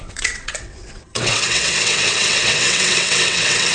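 A few light clicks of eggs being cracked into a blender jar. Then, about one and a half seconds in, a countertop blender switches on and runs steadily, blending fresh corn kernels and raw eggs into batter.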